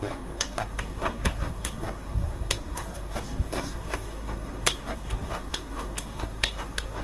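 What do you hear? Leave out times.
A person chewing and biting food close to the microphone: irregular small wet clicks and smacks.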